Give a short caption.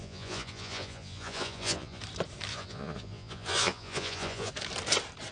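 Plastic bag crinkling and rustling in irregular crackles as a new brake rotor is unwrapped from it and its cardboard box.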